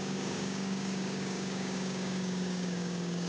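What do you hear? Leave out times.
Competition pulling tractors running at full throttle under the load of the weight sled.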